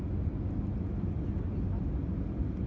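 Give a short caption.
Cabin noise of an Airbus A320 airliner landing: a steady low rumble of engines and airflow.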